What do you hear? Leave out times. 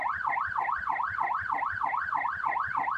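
Australian police car siren sounding continuously in a fast yelp.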